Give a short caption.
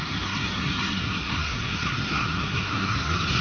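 Airbus A330 with Rolls-Royce Trent 700 turbofans on its take-off roll.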